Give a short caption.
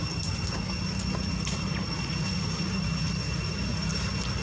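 Steady outdoor background: a continuous low rumble under a thin, unbroken high-pitched whine.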